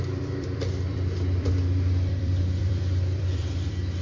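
A paint roller rolling primer over an RV wall panel, soft rubbing strokes that grow clearer near the end, under a steady low hum.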